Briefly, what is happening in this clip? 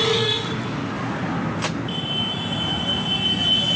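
Road traffic going by.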